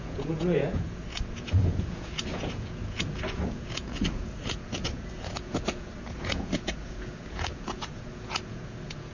Bunyi no.7 gunting rambut ver 2
hair cut ambience
haircut, cut, hair, barber, clippers